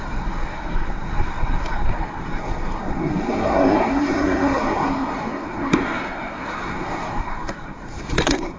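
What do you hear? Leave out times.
Rear seatback of a car being folded down: sharp plastic-and-metal clicks from the release latch and seat.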